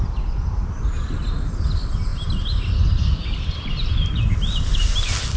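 Wind rumbling on the microphone, with a small songbird singing a run of short chirping notes between about one and a half and four and a half seconds in. A brief rustle comes near the end.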